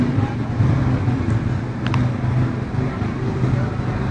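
Small single-cylinder pit bike engine running at low revs, a steady low hum, with a sharp click about two seconds in.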